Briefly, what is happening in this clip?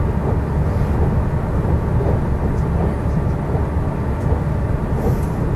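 Running noise inside the carriage of a JR East E259 series Narita Express electric train at speed: a steady low rumble of wheels on rail.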